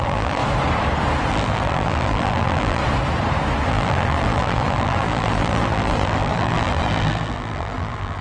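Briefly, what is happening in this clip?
The passenger coaches of the 12659 Gurudev Express rush past at full speed, with the steady loud rumble and rattle of wheels on the rails.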